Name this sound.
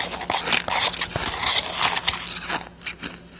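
ice chewing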